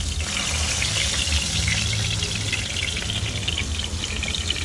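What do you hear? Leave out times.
Hot, freshly fried herring fillets sizzling and crackling as the oil drains onto paper towels, with a low steady rumble underneath.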